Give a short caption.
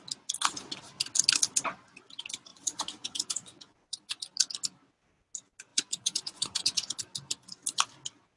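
Computer keyboard typing in quick runs of keystrokes: two long flurries separated by a short pause.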